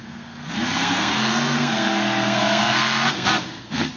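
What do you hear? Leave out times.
Mega mud truck engine revving hard on a dirt obstacle course. The revs rise and fall.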